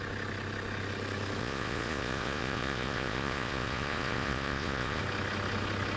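A 4WD's engine running steadily, a constant low hum under broad mechanical noise.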